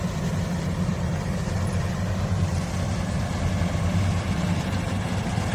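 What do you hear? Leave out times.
Kubota combine harvester running while it cuts ripe rice: a steady engine hum with the noise of the cutting and threshing, growing gradually louder as the machine comes closer.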